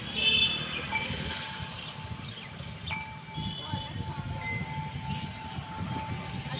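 A hand-held singing bowl rubbed around its rim with a wooden stick, giving a steady ringing tone. The tone comes in about a second in and holds for several seconds before dying away near the end, with a few brief higher overtones along the way.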